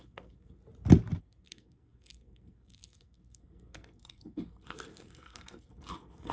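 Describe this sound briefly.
Close-miked biting and chewing of crispy fried chicken: irregular wet crunches.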